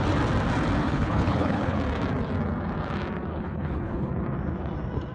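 Jet engine roar of a military jet just after a low pass, fading as the aircraft moves away; the high-pitched part of the roar dies away over the last couple of seconds.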